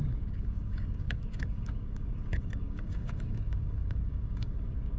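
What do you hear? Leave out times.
Honda Odyssey idling, a steady low hum heard from inside the cabin, with scattered small clicks of a plastic wiring connector being handled and pushed onto the front blower motor. The front blower does not start: it is not working even with the connector plugged in.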